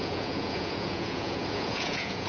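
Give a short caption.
Chetan automatic notebook wire-stitching and folding machine running with a steady mechanical clatter.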